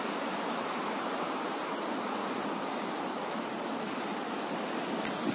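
Steady, even rush of fast-flowing floodwater.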